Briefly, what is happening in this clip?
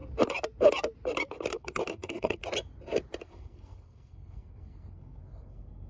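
Pocket-knife blade scraping and sawing through the thin aluminium wall of a 710 ml beer can in quick strokes, in three bouts.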